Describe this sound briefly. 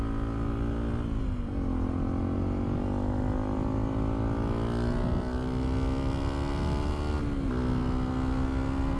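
Yamaha WR125X's single-cylinder 125 cc four-stroke engine with an Exil half-line exhaust, heard on board while riding.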